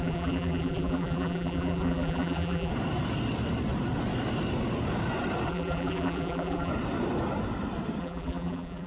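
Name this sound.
train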